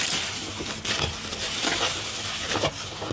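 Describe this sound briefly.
A soapy car sponge squeezed by hand again and again. Each squeeze gives a swell of wet, crackling squelch, with sharp little pops and clicks scattered through.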